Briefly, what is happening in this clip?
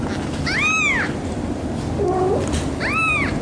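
Newborn kittens mewing.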